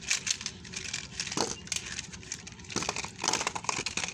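Small toy cars clattering and rattling against one another as a handful is tipped out and handled, a dense run of quick clicks and knocks.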